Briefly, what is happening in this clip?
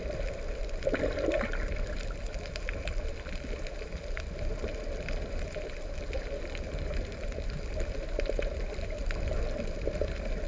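Muffled rush of seawater heard underwater, steady.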